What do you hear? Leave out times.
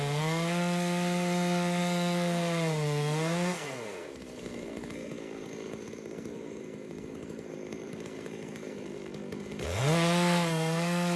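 Farmertec G660 92cc two-stroke chainsaw at full throttle in a chainsaw mill, ripping a thick cherry slab lengthwise.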